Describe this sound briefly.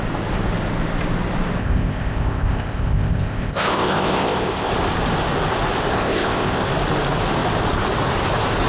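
Steady rush of flowing stream water, broken by several abrupt cuts.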